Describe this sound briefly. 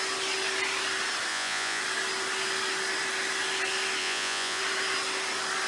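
Hoover upright vacuum cleaner running with its hose and dusting tool in use: a steady motor hum under a rushing suction sound that rises and falls as the tool moves over fabric and window blinds.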